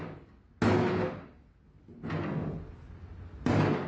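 A sledgehammer striking a clear plastic chair: two hard bangs about three seconds apart, each dying away over about half a second, with a softer knock between them.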